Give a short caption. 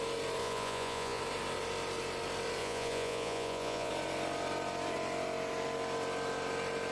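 Ingco 2 HP, 24-litre portable piston air compressor running steadily with a level motor-and-pump hum.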